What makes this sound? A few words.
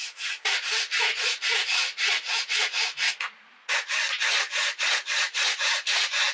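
hand saw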